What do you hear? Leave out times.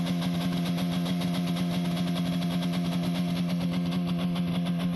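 Portable fire pump's engine running fast.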